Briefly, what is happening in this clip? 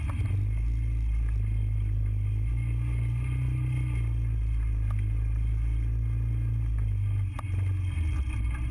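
TGB Blade 425 quad's single-cylinder four-stroke engine running under load, its pitch rising and falling with the throttle.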